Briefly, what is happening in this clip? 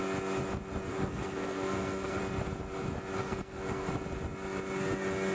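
A small boat's motor running at a steady speed, a constant drone that holds one pitch throughout.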